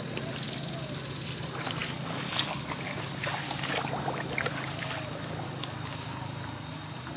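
Light rustling of grass and sloshing of shallow water as a wire noose-snare fence is handled, with scattered small noises, over a steady high-pitched ringing drone.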